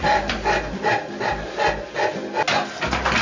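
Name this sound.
towel rubbing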